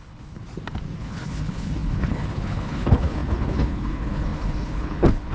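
Car engine idling with a steady low hum, with a few knocks around the open boot and a sharp clack about four and a half seconds in, followed by a short high beep near the end.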